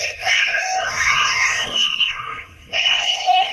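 A young child's high-pitched, drawn-out squealing: a wavering call that glides up and down, then after a short pause a second long, level note.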